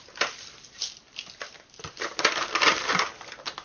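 Rummaging through a stash of craft supplies for sequins: packaging crinkling and rustling, with small clicks and taps, busiest from about two to three and a half seconds in.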